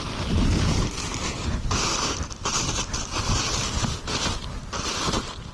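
Gusty wind buffeting the action camera's microphone, with irregular rustling and crackling that comes and goes.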